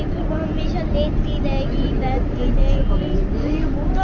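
Steady low rumble of a tram running, heard from inside the car, with a young girl's voice talking over it.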